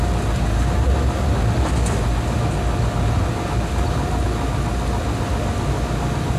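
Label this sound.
vehicle engine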